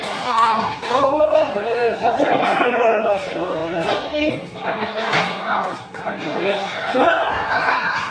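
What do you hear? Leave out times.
Table tennis ball clicking off the paddles and bouncing on the table in quick rallies, a run of sharp clicks.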